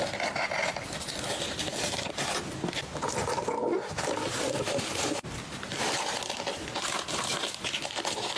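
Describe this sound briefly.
Plastic packaging crinkling and rustling under hands: bubble wrap and clear cellophane bags being handled and pressed into a cardboard box, a dense run of crackles with no pause.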